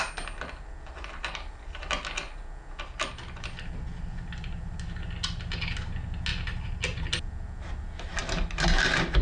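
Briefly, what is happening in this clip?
Assembly handling sounds: scattered sharp clicks, taps and knocks of plywood parts and a metal bolt and washer being fitted.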